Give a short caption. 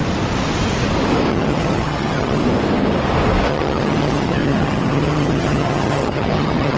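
Loud, continuous rush of high-water whitewater rapids, heard close up from the kayak as it runs the drops.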